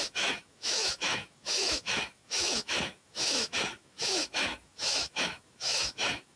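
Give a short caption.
Bellows breath (Bhastrika pranayama): a woman breathing forcefully in and out through the nose with the mouth closed.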